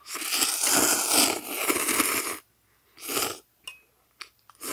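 A person slurping instant ramen noodles: one long slurp of about two seconds, then a shorter slurp about three seconds in, and a few brief slurps near the end.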